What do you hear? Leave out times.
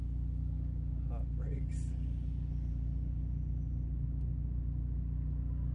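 Steady low drone inside the cabin of a 2001 Saab 9-5 Aero rolling slowly in a low gear, its turbocharged four-cylinder engine and tyres heard from inside the car.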